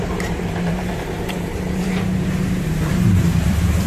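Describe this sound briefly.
Motor vehicle traffic on the road.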